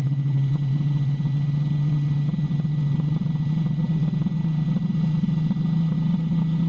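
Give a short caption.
Webasto diesel coolant heater running in its startup phase, its burner and blower making a steady drone that climbs slowly in pitch as combustion is brought up in a controlled way toward full load.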